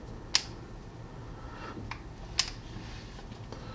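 Lenox 8-in-1 ratcheting screwdriver's mechanism giving a few sharp single clicks as it is worked by hand, the two loudest about two seconds apart with a fainter tick between.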